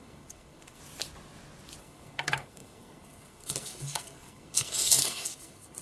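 Hands handling bent armature wire and a printed paper sheet on a wooden tabletop: a few short rustles and scrapes of paper and wire, the longest and loudest a little past four and a half seconds in.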